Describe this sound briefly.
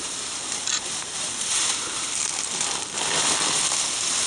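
African elephant feeding at close range: rustling and crackling of grass and leaves as it tears them up with its trunk and chews, with scattered sharp snaps and clicks.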